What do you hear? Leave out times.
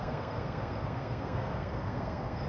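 Night-time outdoor ambience.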